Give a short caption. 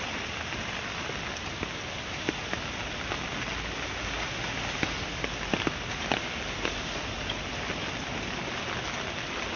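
Steady rain falling on a wet paved street, with scattered sharper ticks of single drops.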